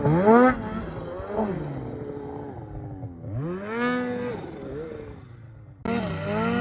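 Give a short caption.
Snowmobile two-stroke engines revving hard and easing off again and again as sleds are ridden through deep powder, with rising and falling pitch on each throttle blip.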